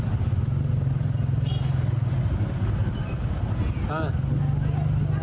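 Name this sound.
vehicle engine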